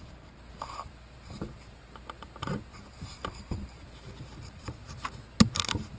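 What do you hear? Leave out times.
Scattered clinks, clicks and knocks of small metal tools being handled: drill bits rattling in a workbench drawer as it is searched for the right size.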